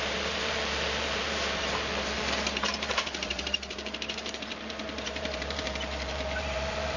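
ASV Posi-Track SR-80 compact track loader's turbo diesel engine running steadily. About three seconds in, a fast, evenly spaced clatter joins it for a second or two as the loader moves off, and the engine note then rises gradually toward the end.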